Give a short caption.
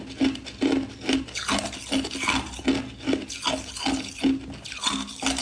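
Hard ice cubes crunched between the teeth, close to the microphone.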